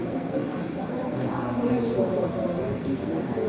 Soundscapes > Urban
Ten minutes at: the Square in the morning
Field recording taken in the square of a small mountain village in the Maritime Alps in Italy, at 10 a.m., when the few people present are shopping in the shop and having breakfast at the bar. In the background, the sound of coffee cups and glasses, people talking, the trickling of a fountain, birds (Italian sparrows, swallows) and the slow flow of quiet life.
mountain, water, breakfast, field-recording, people, fountain, coffee, square